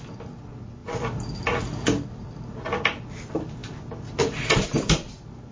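A cat pawing at a small hook on a wall cabinet door, setting off a string of sharp knocks and rattles that begins about a second in and is loudest near the end.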